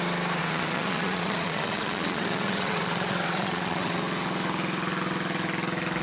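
An engine running steadily and loudly at a constant speed, with a slight change in pitch about two seconds in.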